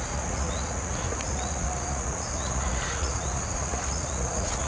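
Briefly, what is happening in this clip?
Insects droning steadily at one high pitch, with short faint chirps over it and a low rumble underneath.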